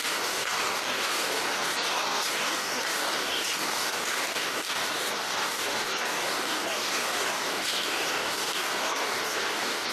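Footsteps of sandals on a sandy, pebbly riverbank, with scattered light clicks and one sharper click under half a second in, over a steady rush of river water.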